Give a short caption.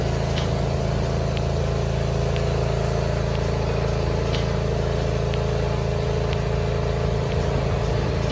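An engine running steadily at a constant speed, with an even low hum.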